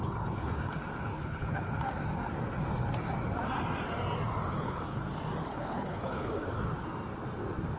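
Steady road traffic noise from vehicles running along a busy city road.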